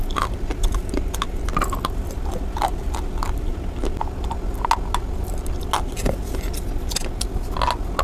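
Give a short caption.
Close-up bites and chewing of a white chalky clay bar: irregular dry crunches and sharp clicks, over a steady low hum.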